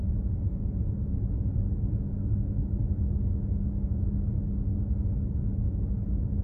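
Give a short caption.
Steady low rumble of a container ship under way, with a constant droning hum from its machinery and no change in pitch or level.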